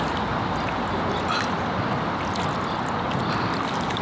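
Shallow river water sloshing and lapping around people's hands and legs as a large white sturgeon is released, over a steady rushing noise.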